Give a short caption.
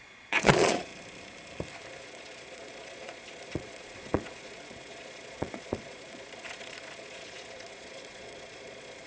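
A few light clicks.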